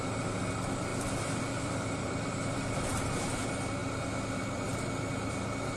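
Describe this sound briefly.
Detroit Diesel Series 50G natural-gas engine and ZF Ecomat-2 HP-592C transmission of an Orion VII CNG transit bus running under way: a steady engine drone with a high, steady whine.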